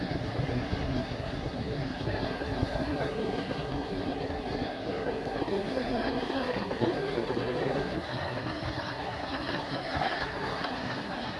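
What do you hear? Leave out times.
Cars of a Union Pacific manifest freight train rolling past on the rails, a steady rolling noise throughout.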